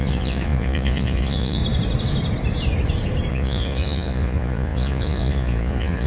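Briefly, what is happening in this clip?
Outdoor evening soundscape: birds chirping.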